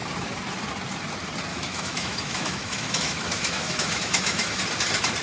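Steady low drone of an idling engine, with a fast, light rattling clatter joining about two and a half seconds in.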